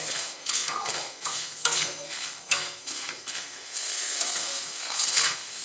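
Slotted metal spatula scraping around a kadai as it stirs puffed rice into fried peanuts and spices, in short irregular strokes. About three and a half seconds in comes a steady dry rustling hiss as more puffed rice is poured into the pan.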